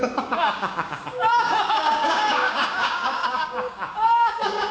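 A person laughing and chuckling, over a short beep that repeats a little more often than once a second.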